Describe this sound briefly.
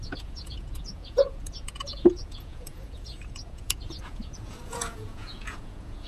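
An electric hub motor being handled and turned by hand after reassembly: scattered light clicks and knocks, with no rubbing.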